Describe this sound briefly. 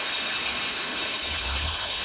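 Electric heat gun running steadily, its fan blowing with a constant hiss and whine as it is held on a cracked plastic bumper to soften it. Two sharp taps cut in.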